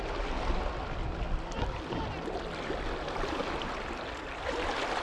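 Steady outdoor background noise, an even rushing hiss, with faint distant voices, strongest in the first couple of seconds.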